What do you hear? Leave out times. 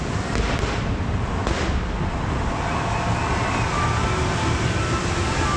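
Fireworks going off.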